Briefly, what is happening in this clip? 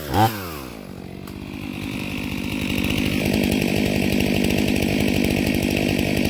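Stihl MS 500i fuel-injected two-stroke chainsaw revving in quick blips.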